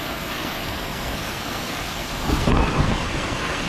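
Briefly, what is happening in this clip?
Steady rush of running and splashing water from a waterpark children's pool and its water features.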